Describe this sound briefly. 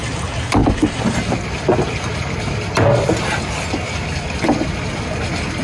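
Cleaver chopping through lamb on a wooden cutting board: about six sharp knocks at irregular intervals.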